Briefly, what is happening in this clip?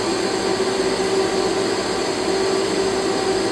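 Steady, even whir of running machinery with a constant hum, like a fan or pump in a machine shop.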